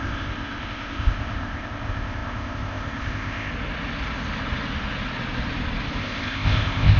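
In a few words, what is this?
tractor engine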